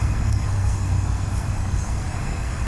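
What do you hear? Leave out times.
A steady high-pitched insect buzz over a low wind rumble on the microphone.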